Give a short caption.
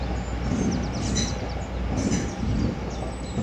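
Small birds singing, with quick repeated chirps and trills, over a low rumble of wind on the microphone that swells and fades.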